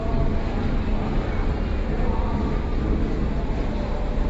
Hualien Station, Taiwan - Walking in the station
From the station hall, Walking through the underground passage, To the station platform, Zoom H4n + Soundman OKM II
Hualian City, Hualien County, Taiwan, 15 January